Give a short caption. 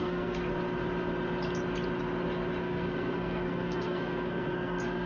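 A steady background hum of several fixed tones over a soft hiss, with a dozen or so faint, short high clicks scattered through it.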